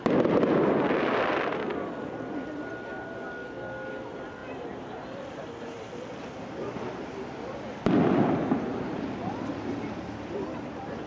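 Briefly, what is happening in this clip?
Aerial firework shells bursting overhead.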